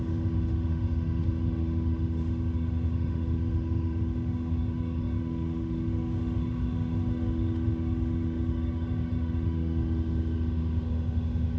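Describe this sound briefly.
Boeing 737-800's CFM56-7B turbofan engines at takeoff power as the jet lifts off and climbs, heard from inside the cabin over the wing. The sound is a steady low rumble under a whine made of several steady tones.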